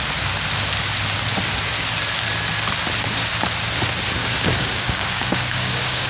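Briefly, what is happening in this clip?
Steady rain falling on a pond's surface and the grass along its bank.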